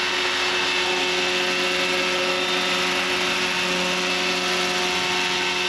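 Roban 600-size Hughes MD500 scale RC helicopter hovering with its main rotor head at about 1400 RPM: a steady whine of drivetrain and rotor with several fixed tones, holding an even pitch. The main blades have just been tightened in their grips, and the wobble is no longer showing.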